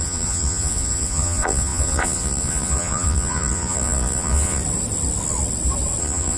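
Steady high-pitched chorus of crickets, with a few faint bird chirps. Two sharp knocks a little over a second in, about half a second apart.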